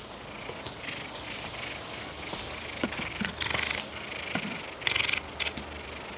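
Domestic cat purring faintly: a low steady rumble with a few short breathy bursts.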